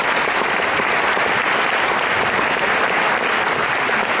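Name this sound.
audience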